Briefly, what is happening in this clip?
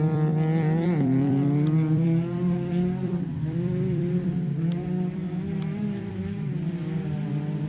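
Peugeot 106 rally car's four-cylinder engine revving hard under acceleration.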